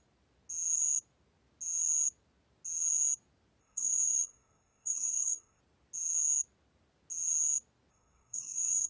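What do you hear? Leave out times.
알락방울벌레 ground cricket singing at 28 °C.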